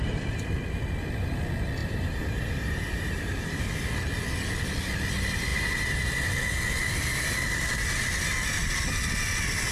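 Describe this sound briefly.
Electric motor and gears of an RC scale crawler truck whining steadily as it crawls over rock and gravel, with wind rumbling on the microphone.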